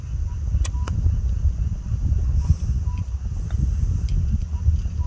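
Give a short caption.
Low, uneven rumble of wind buffeting the microphone.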